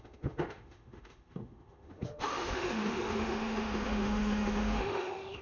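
A BMW inline-six being started: a loud, steady whirring burst begins about halfway through, lasts nearly three seconds, and dies away with a falling whine. Light clicks and knocks come before it.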